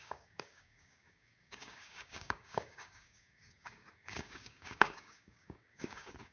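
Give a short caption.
Scored polypropylene sheet being folded and bent by hand: irregular crinkling with many sharp clicks scattered throughout.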